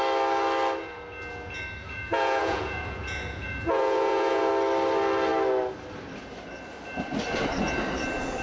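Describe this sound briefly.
Amtrak P42DC locomotive's Nathan K5LA five-chime horn sounding a series of blasts as it approaches a grade crossing: several long blasts, a short one.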